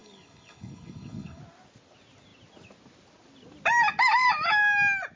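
A rooster crows once, about three and a half seconds in: a single cock-a-doodle-doo of several linked, high, clear notes lasting about a second and a half, ending with a longer held note that drops off.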